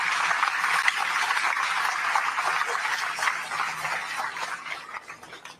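Crowd applauding, a dense patter of clapping that dies away near the end.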